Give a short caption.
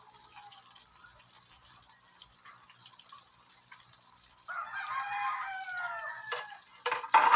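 Oil sizzling steadily as breaded fish fillets deep-fry in a wok.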